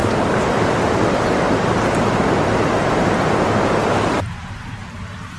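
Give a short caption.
Steady rushing noise of a river in flood, swollen by rain and melting snow.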